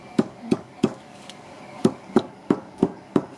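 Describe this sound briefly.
Stone pestle pounding dry spice flakes in a granite mortar.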